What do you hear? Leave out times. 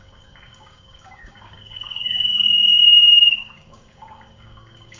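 Common iora (sirtu, cipoh) singing.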